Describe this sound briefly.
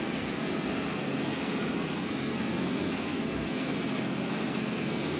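A fishing charter boat running at speed: a steady engine drone with rushing water and wind.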